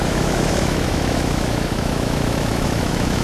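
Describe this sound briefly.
Paramotor's two-stroke engine and propeller running steadily in flight.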